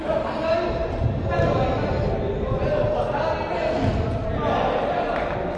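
Football being kicked and bouncing on artificial turf, with players' shouts echoing around a large indoor sports hall.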